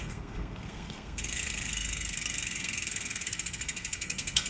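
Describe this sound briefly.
Mountain bike rear freehub ratcheting as the wheel spins freely.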